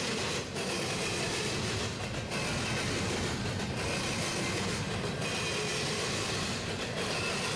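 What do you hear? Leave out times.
Double-stack intermodal well cars of a freight train rolling past at close range: loud, steady noise of steel wheels on the rails.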